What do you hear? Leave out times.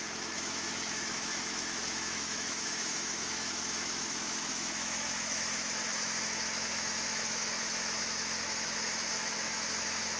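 Steady drone of an Eicher 485 tractor's three-cylinder diesel engine driving a wheat thresher, with the engine and the spinning thresher running together at a constant speed.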